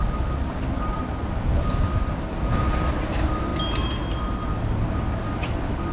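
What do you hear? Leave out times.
Street noise heard from a moving bicycle in city traffic: steady low rumble and wind on the microphone.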